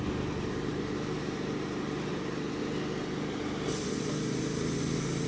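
A steady mechanical drone holding an even pitch, like an engine or motor running constantly.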